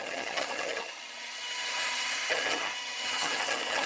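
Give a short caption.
Electric hand mixer with twin wire beaters beating an egg into creamed butter in a glass bowl.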